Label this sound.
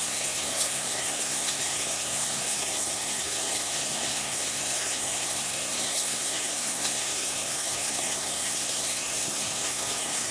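rain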